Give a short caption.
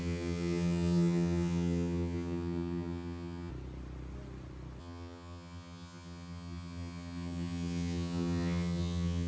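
Two motor vehicles passing on the rain-wet road, engine hum with tyres hissing on the wet asphalt.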